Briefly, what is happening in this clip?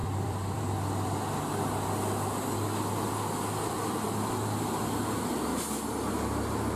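Heavy diesel trucks, among them an Isuzu Giga FVZ 285, running at low speed with road traffic noise.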